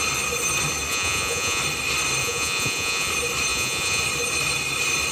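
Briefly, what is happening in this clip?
CNC lathe turning the worn threads of a steel drill-rig saver sub, the tool cutting steadily with a high, even squeal as the chips peel off. The tool has a little wobble in it.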